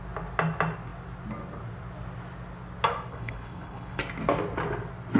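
Wooden spatula knocking and scraping against a pot of simmering curry in a few short clicks, then a louder clack about five seconds in as a glass lid is set on the pot, over a faint steady low hum.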